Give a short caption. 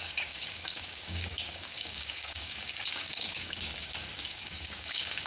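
Battered fish pieces deep-frying in hot oil: a steady sizzle full of fine crackles.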